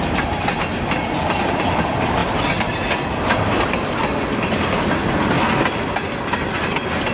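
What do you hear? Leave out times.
A slow diesel freight train passing close by.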